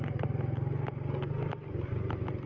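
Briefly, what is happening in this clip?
An old Yamaha Vega's single-cylinder four-stroke engine running under way on a rough dirt track. The engine note rises, falls and eases off several times with the throttle, and frequent clattering knocks come from the bike over the bumps.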